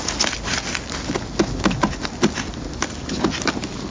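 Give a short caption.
Open fire crackling and popping under a metal grill grate.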